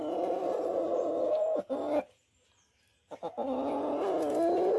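Light Brahma chicken giving long, drawn-out, wavering calls as it is stroked: one of nearly two seconds, a short one, a pause of about a second, then another long call near the end.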